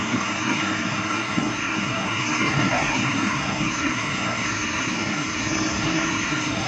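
A steady mechanical hum with no breaks or distinct knocks.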